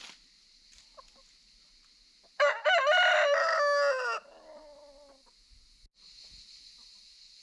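A rooster crowing once about two seconds in, a loud call of about two seconds whose pitch drops as it fades. A steady high hiss runs underneath.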